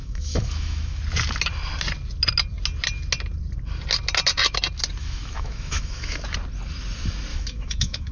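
Metal clicking and jangling as a transom launching-wheel bracket and its locking pin are handled and fitted onto an inflatable boat's transom, with clusters of clicks about one and a half seconds in and again about four seconds in, over a steady low rumble.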